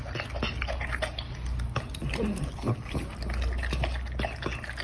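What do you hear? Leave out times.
A bulldog-type dog eating a wet mix of chopped meat and cabbage from a bowl: fast, dense wet chewing and smacking with no pause, over a low steady hum.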